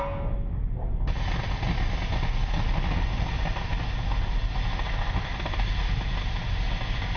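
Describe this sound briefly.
Oxyacetylene cutting torch hissing steadily over a low rumble.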